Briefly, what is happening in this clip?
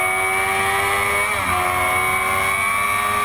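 Stock 2004 Honda CBR600RR's inline-four engine at high revs on track, heard from on board: its note rises and falls with throttle through the corners, with a few quick breaks in the note as it shifts gear.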